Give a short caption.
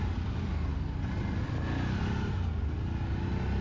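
Off-road vehicle engine running continuously over a rough trail.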